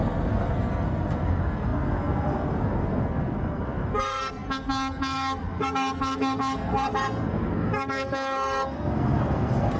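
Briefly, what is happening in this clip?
Heavy lorries driving past in convoy, diesel engines running, with multi-note air horns sounded repeatedly.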